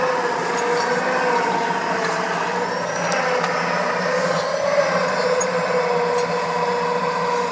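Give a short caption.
Electric drive motor of a 1947 Allis-Chalmers G tractor converted to battery power, running with a steady whine as the tractor drives along the rows.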